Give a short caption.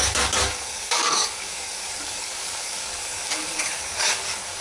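Chicken curry sizzling in a metal pot while a metal spoon stirs it, scraping and clicking against the pot.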